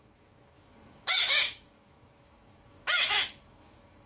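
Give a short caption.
Pet parrot squawking.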